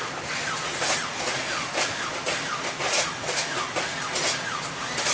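Robosapien RS Media toy robots walking: gear motors whirring in rising and falling pitch, with irregular plastic clicks and taps from their moving feet and joints.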